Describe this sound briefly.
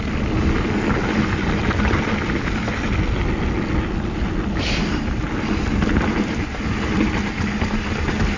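Mountain bike descending a rocky downhill trail, heard from a rider-mounted camera: a continuous rumble of tyres over rock and dirt with frequent knocks and rattles from the bike.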